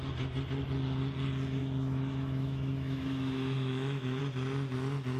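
Ford TW-25 tractor's six-cylinder diesel engine running hard at high revs under heavy load while pulling a weight-transfer sled. The engine pitch holds steady, wavering slightly in the second half.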